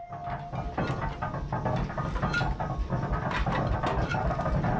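A 1908 steam donkey logging engine working, with irregular clanks and knocks from its machinery over a steady rush of noise. A brief pitched whistle tone sounds right at the start.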